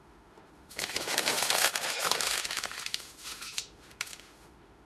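A sheet of paper crumpled into a ball by hand: a dense crackling rustle for about three seconds, starting about a second in, then a single light tap.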